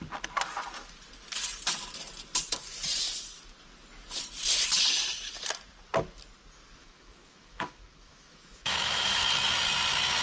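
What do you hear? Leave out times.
Corded circular saw rip-cutting lengthwise along a rough chainsaw-milled board.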